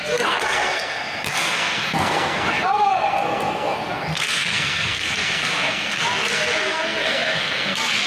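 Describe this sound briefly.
Ball hockey game play in an echoing indoor rink: sticks clacking and the ball knocking against sticks and boards again and again, with players shouting and calling to each other throughout.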